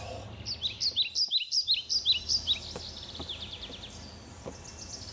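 A short yell at the start, then a songbird chirping over and over: quick, high, down-slurred chirps several times a second, broken by fast trills.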